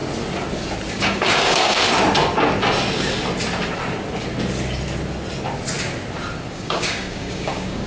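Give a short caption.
A manila paper envelope being opened and its papers pulled out and handled: a run of short rustles and crinkles.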